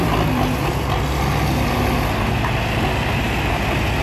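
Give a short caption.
Belarus MTZ-50 tractor's four-cylinder diesel engine running steadily under load while hauling a heavily loaded sugarcane trolley, its note dipping briefly a couple of times.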